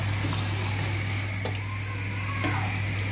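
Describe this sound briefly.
Lentil fritters (dal bora) sizzling in a pot of deep-frying oil, a steady hiss over a low steady hum.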